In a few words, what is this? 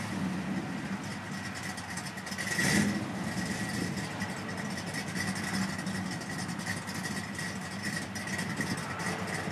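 car engine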